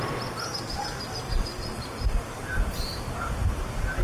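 A bird giving a rapid trill of high chirps for about two seconds, with a few scattered chirps after it. Low thuds of wind buffeting the microphone come several times and are the loudest sounds.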